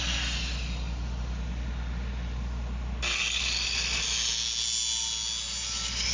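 Angle grinder buffing the bevelled end of a steel pipeline pipe, the abrasive scraping against the metal briefly at the start and again, louder, from about three seconds in. A steady low engine drone runs underneath.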